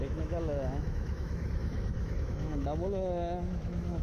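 Engine of a motorised crop sprayer running steadily at constant speed while spray is being misted, with a man's voice speaking briefly over it twice.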